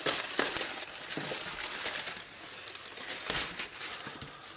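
A thin black plastic mailer bag crinkling and rustling with sharp crackles as hands tear it open and pull it off a boxed parcel. There is a louder burst of crackling about three and a half seconds in.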